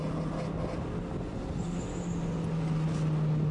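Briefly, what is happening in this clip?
1993 Toyota MR2's 2.0-litre turbocharged 3S-GTE four-cylinder heard from inside the cabin, held at steady revs under a winding descent.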